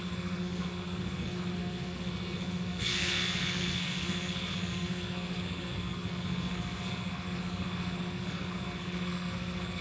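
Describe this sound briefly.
Automatic car wash machinery running with a steady low hum.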